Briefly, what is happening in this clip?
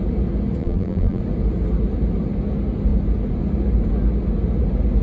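Cabin noise of an Airbus A320 taxiing: a steady low rumble from the engines at taxi power and the wheels rolling on the taxiway.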